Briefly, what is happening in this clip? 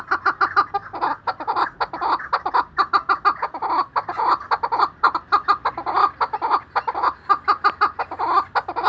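Chukar partridge calling: a long, unbroken run of rapid, repeated chuck notes.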